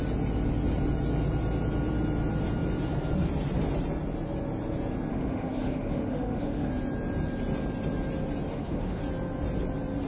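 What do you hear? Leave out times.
Bus engine and drivetrain heard from inside the saloon while under way.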